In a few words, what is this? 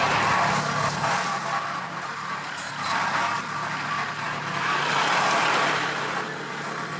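tractor engine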